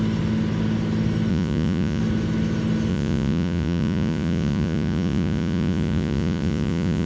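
Tractor engine running at steady revs under load, towing a livestock trailer stuck in deep mud on a chain.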